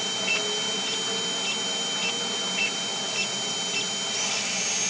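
Creality CR-10S Pro 3D printer running its automatic bed-leveling routine: a steady high whine from its motors and fans, with short high chirps about every half second as the head moves from one probe point to the next. The steady tone shifts higher a little past three and a half seconds in.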